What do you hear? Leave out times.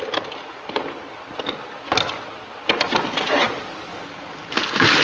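A man dropping off a rowing boat into shallow river water: a few faint knocks.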